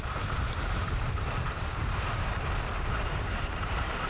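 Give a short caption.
Wind buffeting a GoPro Hero8's microphone, with skis hissing on groomed snow during a steady downhill run.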